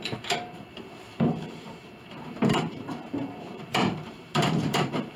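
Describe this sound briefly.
Irregular wooden knocks and clunks from a grand piano's case as its hoisted plate and wedged-in pinblock are worked loose, about a dozen hits.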